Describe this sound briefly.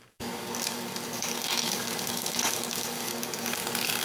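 Egg and bread sizzling in a hot frying pan, loudest just after the raw egg goes into the pan. It settles into a steady frying hiss with a few sharp clicks.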